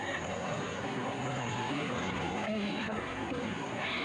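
Steady rushing rumble of background noise, with a few short voice sounds about three seconds in.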